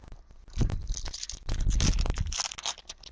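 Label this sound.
card pack wrapper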